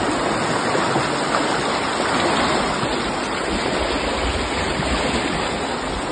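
Steady rushing wind noise buffeting the microphone, with uneven low rumbling surges.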